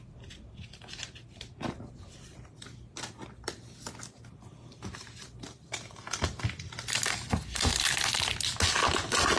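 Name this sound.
card pack wrapper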